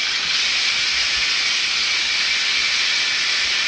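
A steady, faint high hiss with a thin steady high tone running through it.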